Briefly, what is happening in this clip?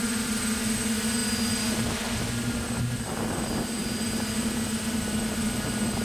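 DJI F550 hexacopter's six brushless motors and propellers humming steadily in flight, heard from the camera mounted on the craft.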